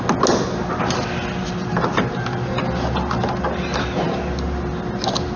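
Small plastic clicks and rattles of a headlight wiring connector being handled. The sharpest click comes about half a second in, followed by lighter ticks over a faint steady hum.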